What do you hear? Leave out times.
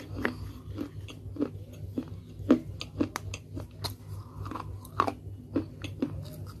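Close-up chewing and crunching of bitten-off pieces of a small baked clay pot.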